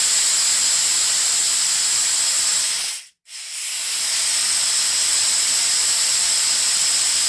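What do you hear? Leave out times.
Compressed air hissing out in a steady, high-pitched jet.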